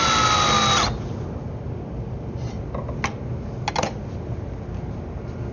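Cordless drill-driver driving a screw through a metal drawer slide into the cabinet side: the motor whines for a little under two seconds, its pitch rising slightly, then stops abruptly. A few light clicks follow as tools are handled.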